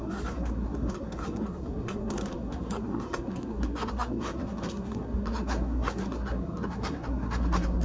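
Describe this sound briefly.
Ink pen scratching across paper in many quick, short strokes as lines are drawn.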